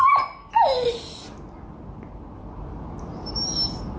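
Staffordshire bull terrier whining: a few short high whines in the first second, the last one sliding down in pitch.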